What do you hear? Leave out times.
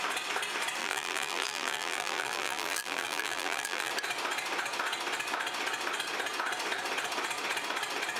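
Zetor 25 tractor's two-cylinder diesel engine running steadily, with a fast, even knock.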